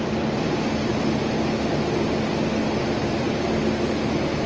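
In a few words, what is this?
train horn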